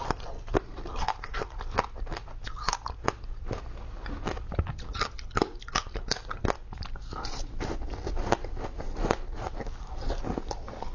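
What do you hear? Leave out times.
Frozen passion fruit ice, seeds and all, being bitten and chewed: a dense, continuous run of sharp crunches and cracks as the hard ice breaks between the teeth.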